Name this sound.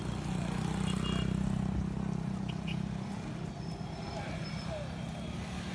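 street traffic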